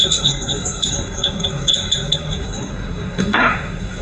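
A hand handling a PVC curtain-side tarpaulin: a run of small, light clicks and crackles, then one louder rustle about three and a half seconds in, over a steady low hum.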